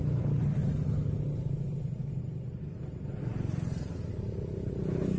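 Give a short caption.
Road traffic passing close by.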